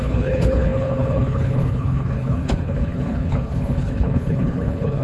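Tractor engine running steadily, heard from inside the cab while driving, with a few sharp knocks over the hum.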